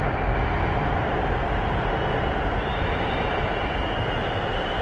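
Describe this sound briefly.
Keio Line electric train running out past the platform of an underground station, a steady rumble slowly fading.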